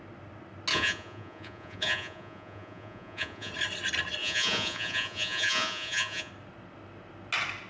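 Wire whisk stirring melting butter in a stainless steel pot, scraping and clinking against the metal. There are single strokes early on, a busier run of quick strokes through the middle, and two or three more near the end.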